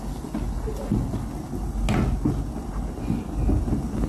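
Metal potato masher pressing soft cooked apples in a saucepan, making apple purée: a few faint knocks, with one sharper clink about two seconds in.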